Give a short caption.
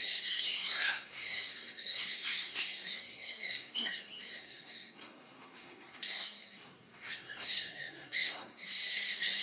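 Sun conures squawking with repeated harsh, high-pitched screeches.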